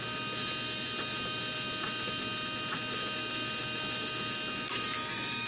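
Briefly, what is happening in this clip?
A steady electrical hum made of several high tones.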